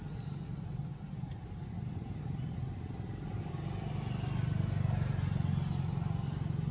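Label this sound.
motor vehicle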